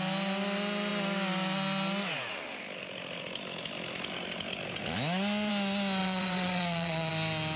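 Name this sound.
chainsaw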